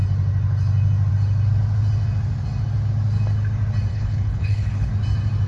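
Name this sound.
train engine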